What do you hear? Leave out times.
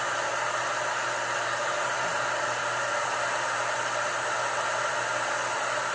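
A few clicks and knocks as the aluminium guide rail is set on the plywood sheet.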